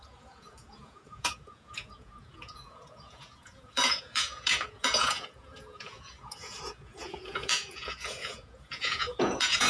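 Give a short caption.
Metal fork and spoon clinking and scraping against a plate while eating, in several clusters of quick clinks.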